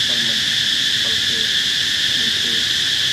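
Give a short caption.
Insects droning steadily at a high pitch, with faint short chirps underneath.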